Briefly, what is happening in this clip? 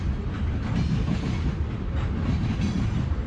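Freight train of tank cars rolling past: a steady low rumble of steel wheels on the rails, broken by repeated clickety-clack of the wheels.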